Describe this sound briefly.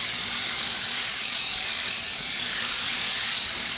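Belt grinder running with a Damascus steel blade held against the abrasive belt: a steady grinding hiss over a low motor hum.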